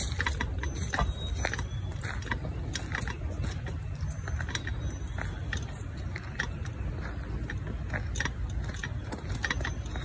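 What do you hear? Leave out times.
Footsteps walking through dry fallen leaves: a steady run of small crackles and rustles.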